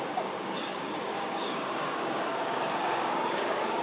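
Steady outdoor background noise with a faint distant motor hum that grows a little louder near the end, and a couple of short high chirps.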